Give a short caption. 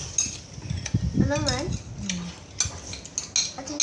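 Metal spoons clinking and scraping against ceramic plates and bowls as several people eat, in many short irregular clicks.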